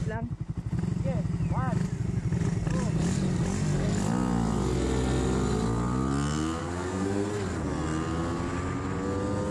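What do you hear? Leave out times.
Suzuki Raider 150 Fi single-cylinder motorcycle engine running steadily at standstill.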